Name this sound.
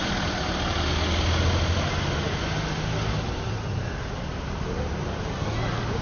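ambulance siren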